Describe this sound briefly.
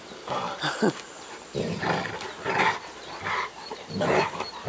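Two Newfoundland dogs, one black and one black-and-white Landseer, play-fighting, growling and grumbling at each other in short repeated bursts.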